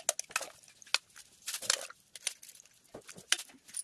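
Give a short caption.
Steel utensils clinking and knocking: a steel ladle striking and scraping steel bowls, plates and pots as food is served, in an irregular run of sharp clinks.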